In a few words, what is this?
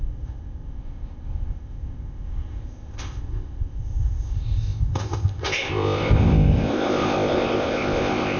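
hair dryer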